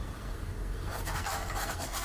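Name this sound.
paintbrush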